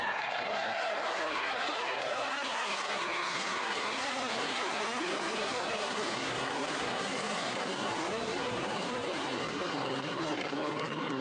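Twin-engine F/A-18 Hornet fighter jet climbing steeply just after takeoff: loud, steady jet noise with a slowly sweeping, phasing whine as the aircraft moves across the sky.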